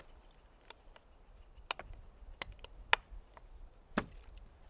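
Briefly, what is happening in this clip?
Scattered sharp clicks and knocks from a plastic lighter-fluid bottle and charcoal briquettes being handled at a small kettle grill.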